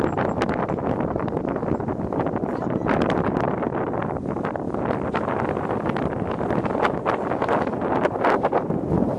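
Wind buffeting the microphone outdoors: a continuous, uneven gusting noise.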